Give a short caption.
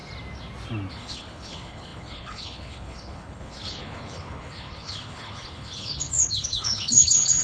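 A small songbird singing in two bouts of high, quickly changing notes: the first.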